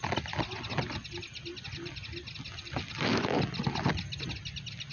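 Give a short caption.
Outdoor rural ambience.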